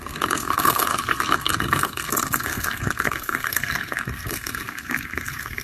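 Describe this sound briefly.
Water poured from a stainless steel Cuisinart JK-17P1 electric kettle splashing into a ceramic mug over a tea bag.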